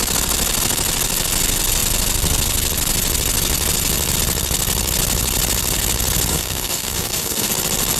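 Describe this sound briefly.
Laser engraver marking a copper coin.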